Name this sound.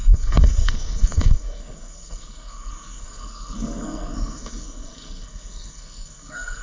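rooster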